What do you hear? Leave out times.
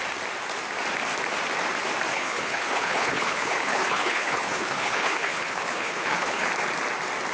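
Audience applauding.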